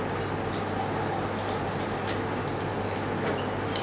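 Spirit poured from a bottle into a glass: a faint, steady trickle over a low hum.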